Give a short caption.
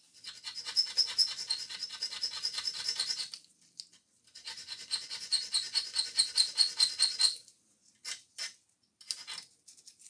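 Metal file rasping across the steel tip of a small flat screwdriver held in a vise, dressing the blade square.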